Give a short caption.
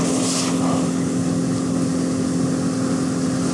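Steady low background hum, with a few short bursts of hiss-like noise.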